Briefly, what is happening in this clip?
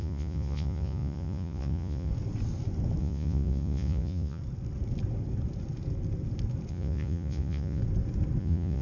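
Steady wind rumble on the microphone of a bicycle-mounted GoPro, mixed with tyre and road noise from the bike rolling along a paved bike lane, with a few faint clicks and rattles.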